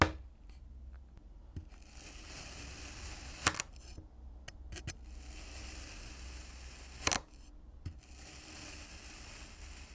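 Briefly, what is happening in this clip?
A knife slicing one thin slice after another off a crumbly green block.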